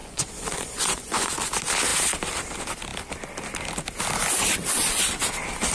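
Scattered rustling and crinkling handling noises, short and irregular, the loudest a pair of scrapes about four and a half seconds in.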